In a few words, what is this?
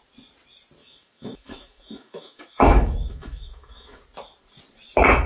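concrete block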